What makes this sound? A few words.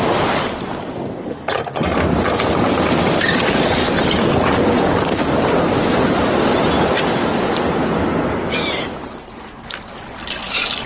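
water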